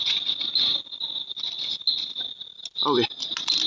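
Paper and dry leaves being crushed by hand, a crackling rustle that stops about a second in, over a steady high chorus of crickets.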